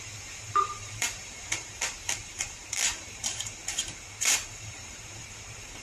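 Sharp electrical pops of a low-voltage DC arc sparking as a glowing electrode, powered by a bank of batteries, is touched against the work. There are about ten irregular snaps over some three seconds, the loudest about four and a half seconds in.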